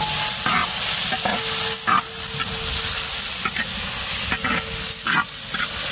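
Grated white pumpkin (ash gourd) sizzling in hot ghee in a wide metal pan, with a steady frying hiss. A perforated steel ladle scrapes and stirs it several times.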